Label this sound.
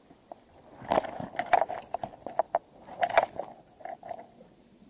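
footsteps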